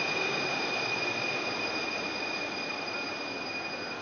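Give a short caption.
Paris Métro train running into a station, its motor whine falling in pitch as it slows, with a steady high squeal over the running noise.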